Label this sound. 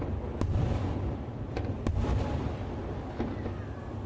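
fireworks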